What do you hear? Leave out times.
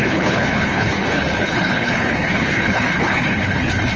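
Freight train of open gondola wagons rolling past close by at speed: a steady heavy rumble of steel wheels on the rails, with clicks from the rail joints and a steady high ringing tone over it.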